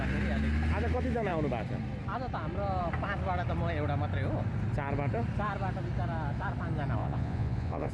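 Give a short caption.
A man talking over steady street traffic.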